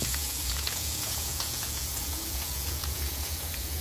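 Pork belly frying in hot oil in a pan: a steady sizzle with scattered pops of spattering fat, over a low steady hum.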